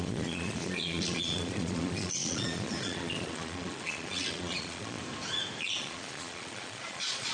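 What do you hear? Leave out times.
Rolling thunder.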